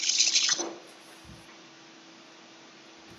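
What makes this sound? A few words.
water tap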